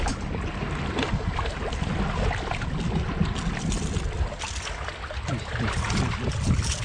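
Wind rumbling on the microphone and sea water washing against shoreline rocks, with scattered light clicks and rustles as a caught needlefish is handled and unhooked.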